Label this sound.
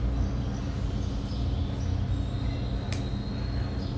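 room hum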